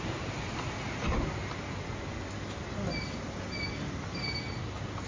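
Walk-through security metal detector beeping three short times, about two-thirds of a second apart, as a person passes through the frame, over a steady background hum. A thump about a second in.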